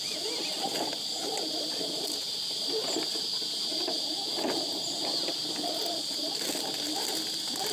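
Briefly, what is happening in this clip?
RC rock crawler's brushed electric motor and gears whining at crawl speed, the pitch wavering with the throttle, with a few sharp knocks of tyres and chassis on rock. A steady high insect drone runs underneath.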